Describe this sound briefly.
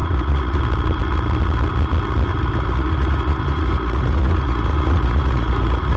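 Yamaha motorcycle riding at a steady speed, picked up by a camera mounted low beside the front wheel: the engine runs with an even drone under road and wind noise.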